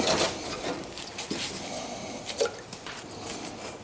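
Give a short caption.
A tin can and locking pliers being handled on a camp stove's metal grate: a few scattered light metal clinks and knocks, with rustling between.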